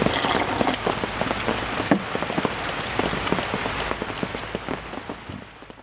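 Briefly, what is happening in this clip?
Heavy rain falling steadily, drops pattering on a camping tarp overhead.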